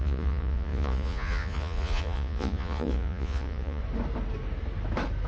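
Handling sounds as a printer is worked out of its polystyrene packing insert: scattered knocks and short squeaks of plastic and foam, over a steady low hum.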